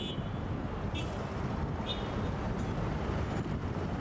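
Steady city street traffic: a continuous rumble of vehicle engines and tyres, with a few brief high-pitched chirps at the start, about a second in and about two seconds in.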